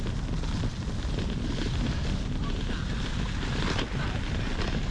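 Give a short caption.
Wind buffeting the microphone in a steady low rumble, with many small clicks and knocks scattered through it.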